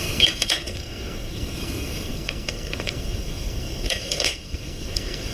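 Sharp mechanical clicks and clacks of an AirForce Texan .50 big bore air rifle being handled at the bench, in two quick pairs: one near the start and a louder one about three and a half seconds in.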